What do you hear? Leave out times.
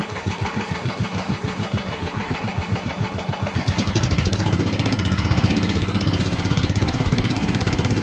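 Engine of a motorized outrigger fishing boat chugging in distinct, regular pulses at low throttle.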